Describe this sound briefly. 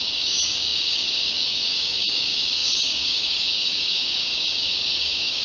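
Small birds call with short, high chirps, and early on one gives a run of evenly spaced notes.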